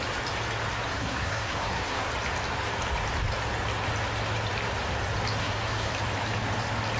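Steady rain falling, with scattered individual drops ticking through the hiss and one soft low thump about halfway through.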